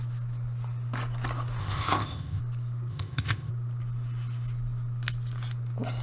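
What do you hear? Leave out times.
Trading cards being handled on a table: a few soft taps and slides of card stock.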